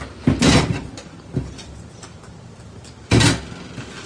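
Tape-runner adhesive rolled along the back of a small paper sentiment strip: two short rasps, one just after the start and one near the end, with faint paper handling between.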